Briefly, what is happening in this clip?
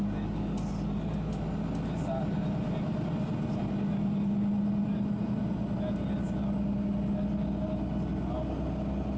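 Interior sound of a Mercedes-Benz Citaro G articulated city bus under way: a steady engine and road drone with a deep rumble that shifts in level a few times as the bus drives on, and light rattles and clicks from the cabin.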